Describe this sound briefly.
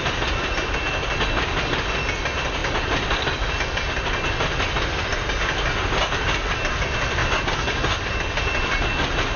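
Loaded coal hopper cars of a long freight train rolling steadily past close by: a continuous clatter of wheels over the rails with rumbling from the cars. A thin, steady high-pitched whine sits over it.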